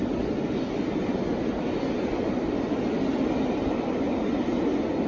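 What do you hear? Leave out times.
Steam-hauled passenger coaches rolling past at speed close by.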